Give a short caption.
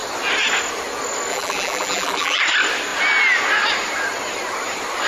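Tropical jungle birds calling over a steady background hiss: whistled chirps and gliding notes from several birds.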